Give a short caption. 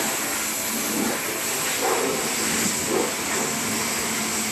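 High-pressure water jet from a car-wash pressure washer lance spraying against a car's bodywork and wheels, a steady loud hiss that swells and eases as the jet moves.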